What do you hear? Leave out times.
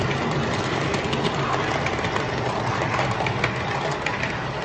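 Model railway diesel locomotive running along the track, a steady mechanical running sound with a low hum that grows louder as it comes close.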